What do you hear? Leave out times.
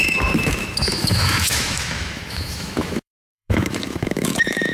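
Floorball drill in an echoing sports hall: repeated sharp knocks of sticks and the hollow plastic ball, with short high squeaks of shoes on the court floor.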